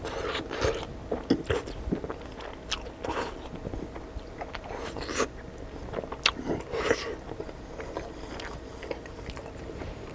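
Close-miked biting and chewing of a pizza slice topped with fresh arugula: a bite at the start, then the crust and leaves crunch in irregular bursts, with one sharp snap a little past halfway.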